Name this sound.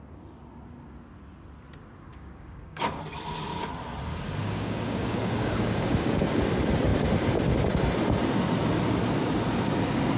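car engine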